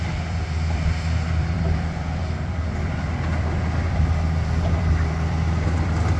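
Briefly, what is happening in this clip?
Takeuchi TB250 mini excavator's diesel engine running steadily with a deep hum while the machine digs and grades soil.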